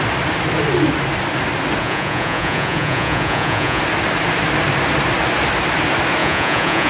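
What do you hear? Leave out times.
Steady, even background hiss, with a few faint clicks.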